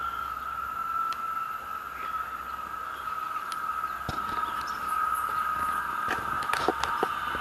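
Light rail train approaching from a distance on an electrified line: a steady high-pitched whine, with scattered clicks in the second half.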